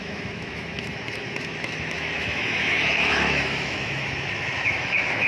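Street traffic noise, with a vehicle passing close about three seconds in.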